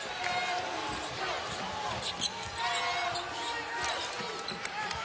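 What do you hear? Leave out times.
A basketball dribbled on a hardwood court during live play, heard as repeated short bounces. Short high squeaks sound over a steady arena crowd noise.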